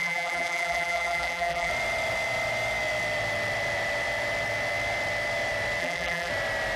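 Yizhan Tarantula X6 quadcopter's motors and propellers whining steadily in flight, heard loud and close from the camera mounted on the drone. The pitch sinks a little over the seconds.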